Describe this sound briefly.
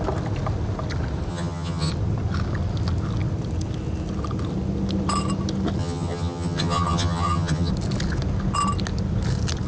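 People eating fried bondas close by: chewing and crunching bites.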